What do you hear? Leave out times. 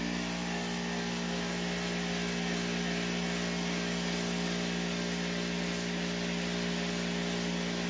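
Air compressor motor running steadily under the hiss of an HVLP spray gun spraying paint.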